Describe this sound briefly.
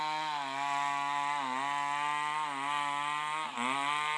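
Two-stroke chainsaw cutting through a large felled log, trimming it. The engine runs at high revs that waver up and down as the chain bites into the wood.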